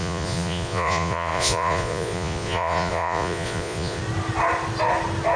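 A dog barking in short runs: three barks, then two, then four.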